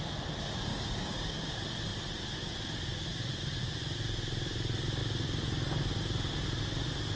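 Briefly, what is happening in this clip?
Steady, high-pitched insect chorus that the uploader calls locusts, buzzing without a break, over a low rumble.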